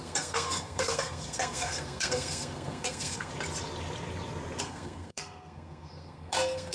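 A metal spoon scraping and clinking around a stainless steel bowl as watery spice paste is stirred out and poured into a kadai, with two sharp clanks and a short ring near the end. A steady low hum runs underneath.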